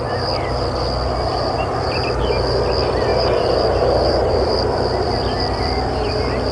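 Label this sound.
cricket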